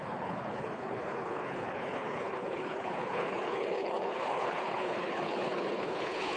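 Twin Pratt & Whitney F119 turbofan engines of an F-22 Raptor at takeoff power as the jet rolls and lifts off: a steady jet roar that grows slightly louder and brighter near the end.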